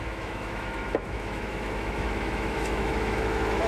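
A boat's engine running steadily, heard as a low hum inside the cabin of a sailing catamaran under way, with one sharp click about a second in.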